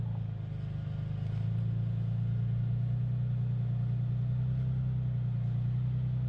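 An off-road truck's engine running steadily, dipping briefly about half a second in and then picking back up.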